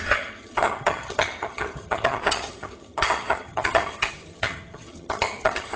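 Metal spoon clinking and scraping against a glass mixing bowl while stirring and mashing a thick tempeh, spice paste and egg mixture, with quick, repeated clinks several times a second.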